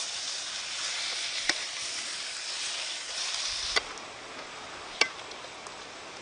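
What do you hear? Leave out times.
Baby corn, peppers and shrimp sizzling as they are stir-fried in a wok over a wood fire, with a wooden spatula scraping and knocking against the pan now and then.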